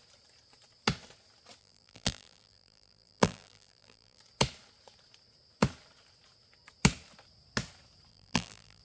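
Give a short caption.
Wood being chopped with a blade.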